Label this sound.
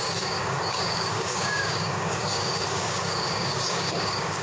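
cricket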